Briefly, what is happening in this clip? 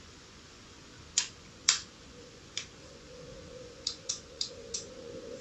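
Sparse sharp clicks and taps from hands handling the plastic body of a Mi Anion portable hair dryer.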